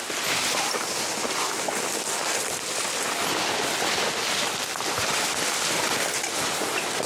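Several people walking fast through dense undergrowth: steady rustling of leaves and stems brushing against legs and clothing, with frequent short snaps of twigs, the sharpest near the end.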